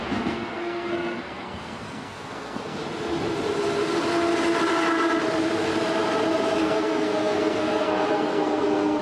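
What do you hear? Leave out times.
Odakyu 1000-series electric train running past, its traction inverter whining in several tones that glide in pitch over the rumble of wheels on rail.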